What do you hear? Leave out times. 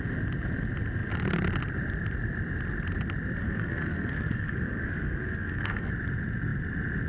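Steady driving noise from a moving vehicle: constant road and engine rumble under a steady high whine.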